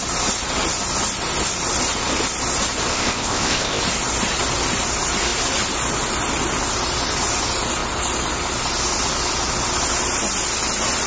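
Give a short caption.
A motor running steadily with a low hum, under a continuous high hiss of spraying water.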